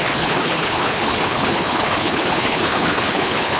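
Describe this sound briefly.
Rushing water of a small rainforest waterfall, a loud steady roar.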